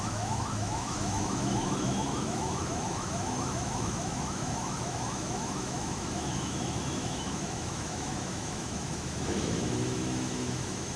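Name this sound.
ambulance siren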